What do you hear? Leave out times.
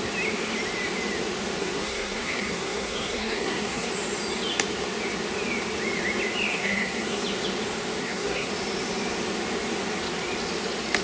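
Honeybee colony humming steadily at an open hive.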